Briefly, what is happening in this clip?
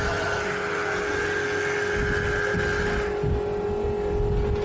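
A motor running steadily with a constant hum and a faint hiss above it.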